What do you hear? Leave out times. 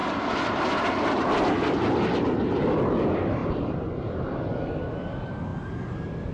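Single-engine jet aircraft flying a display.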